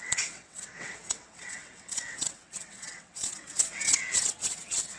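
A knife scraping scales off a hilsa fish in a steel bowl of water: a run of short, scratchy scrapes and clicks.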